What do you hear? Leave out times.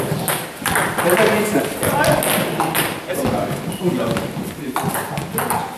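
Table tennis balls clicking against bats and tables, many quick irregular ticks from play in the hall, with voices talking.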